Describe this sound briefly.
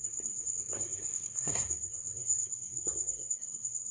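Crickets trilling in a steady, high-pitched, continuous chorus. Now and then come soft rustles and light taps as a sock is pulled on.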